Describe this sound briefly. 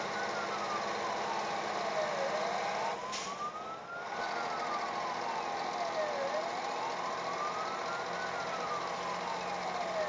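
Fire engine siren wailing.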